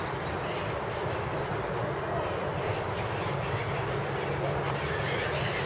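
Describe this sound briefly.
Steady, even outdoor noise by a park pond, with faint calls of waterfowl such as ducks.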